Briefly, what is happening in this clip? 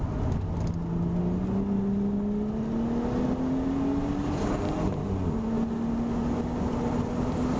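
FPV F6's turbocharged 4.0-litre straight-six heard from inside the cabin under hard acceleration on a race track.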